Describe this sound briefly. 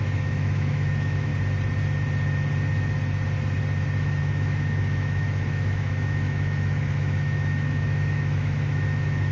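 Large farm tractor's engine running steadily, heard from inside the closed cab: a constant low drone with a steady high tone on top.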